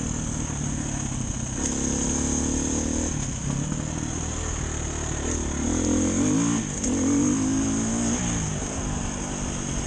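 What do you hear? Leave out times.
Dirt bike engine running on a trail ride, its pitch rising and falling over and over as the throttle is opened and closed.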